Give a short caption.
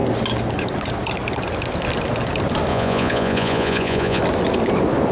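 A steady low hiss dotted with many small, irregular crackles and clicks.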